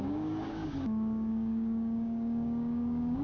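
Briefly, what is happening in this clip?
Car engine heard from inside the cabin, driven hard on a wet track.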